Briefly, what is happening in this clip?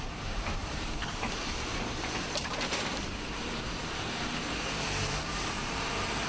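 Hyundai HX180 excavator's diesel engine running steadily under hydraulic load while the grab crunches and scrapes the metal of a scrap car.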